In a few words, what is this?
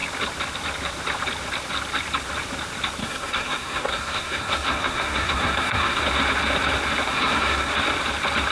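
water lapping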